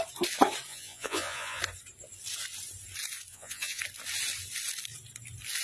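Dry, cut oil palm fronds and grass rustling and crunching underfoot in soft, irregular crackles.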